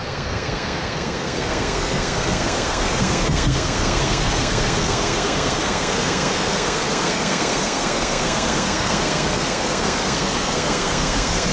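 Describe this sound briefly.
Rushing mountain creek water, a loud steady rush.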